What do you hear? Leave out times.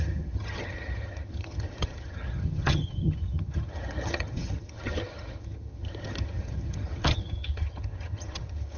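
English longbow (warbow) shot in rapid succession.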